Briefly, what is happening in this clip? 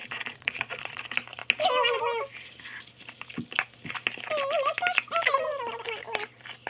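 Children's voices and laughter, indistinct, with scattered clicks and scrapes of a metal spoon stirring white glue and food colouring in a plastic bowl, over a steady low hum.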